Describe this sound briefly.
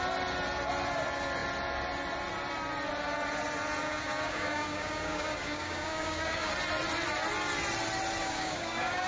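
L900 Pro SE MAX quadcopter's brushless motors and propellers whining as it flies overhead.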